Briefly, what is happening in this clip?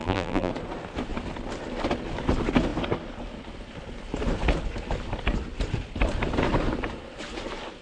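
Mountain bike descending a rough, loose dirt trail: tyres crunching over soil and rocks and the bike rattling and clattering irregularly, over a steady rumble of wind on the camera microphone.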